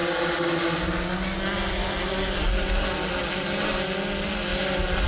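DJI Mavic 3 drone's propellers buzzing steadily as it hovers, heard close from a camera mounted under it. There are a few brief low bumps of wind on the microphone.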